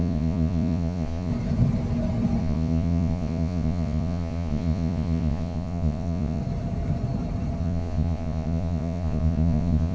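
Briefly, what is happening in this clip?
Crane's diesel engine running steadily during a pile cage lift: a constant low rumble.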